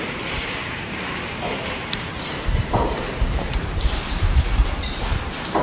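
Steady hiss of water, like rain or rushing floodwater, with a few faint ticks. Low rumbling joins in from about two and a half seconds in.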